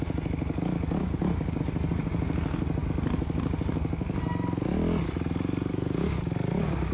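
Enduro motorcycle engine running as it is ridden at low speed over a rough trail. The revs rise and drop sharply about four and a half seconds in, with smaller throttle changes elsewhere.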